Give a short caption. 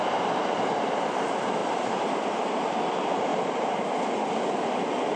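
JR West Thunderbird limited-express electric train pulling in alongside a station platform, its wheels and running gear loud and steady as it slows.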